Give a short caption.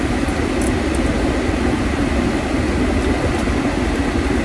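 Steady car noise heard from inside the cabin, a constant low rumble of engine and road with no change in level.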